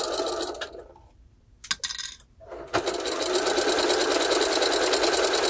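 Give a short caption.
Electric sewing machine stitching a curved seam in cotton fabric, a steady run of rapid, even needle strokes.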